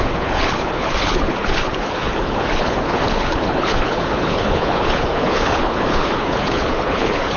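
Gentle surf washing onto a sandy beach, a steady rushing noise that swells and eases, with wind blowing over the microphone.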